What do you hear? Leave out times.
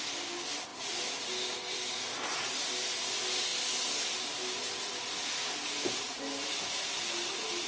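Chinese painting brush rubbing and stroking across paper: a dry, scratchy rustle that swells and fades with each stroke.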